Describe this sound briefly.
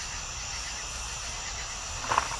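Night insect chorus: a steady, high-pitched trill.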